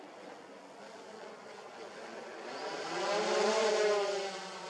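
Radio-controlled VTOL quadplane flying past low overhead in forward flight. Its propeller buzz grows louder over a few seconds and peaks about three and a half seconds in, then falls in pitch and fades a little as it goes by.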